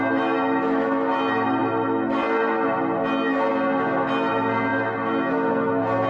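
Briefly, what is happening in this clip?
Church bells pealing: several bells ringing together in a continuous peal of overlapping strikes.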